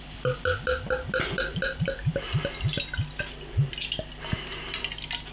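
Beer glugging out of a glass bottle as it is poured into a tilted weizen glass: a quick even run of glugs, about four a second, each rising in pitch, thinning to a few last glugs about four seconds in.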